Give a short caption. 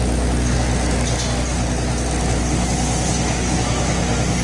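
High-speed connector pin stitcher machine and its parts-feeder bowl running: a steady, loud mechanical hum and buzz that holds even throughout.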